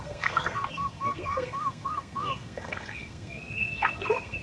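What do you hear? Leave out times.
Wading through knee-deep floodwater.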